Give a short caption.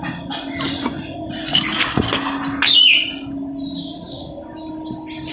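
Sharpening stone struck along the metal blade of a bonti (Bengali curved fish-cutting blade).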